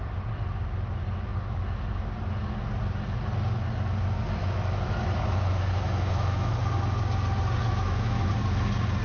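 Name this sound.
freight train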